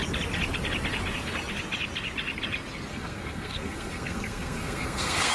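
Outdoor ambience with rapid, high-pitched chirping. About four and a half seconds in, a loud rushing noise swells up.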